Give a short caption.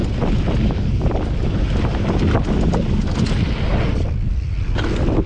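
Wind buffeting the action camera's microphone at speed, over the steady low rumble of mountain bike tyres rolling on a dry, gravelly dirt trail, with many scattered clicks and rattles from stones and the bike.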